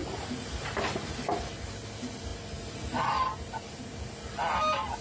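Two sharp splashes from a dog in shallow water about a second in, then a domestic goose honking twice, each honk about half a second long.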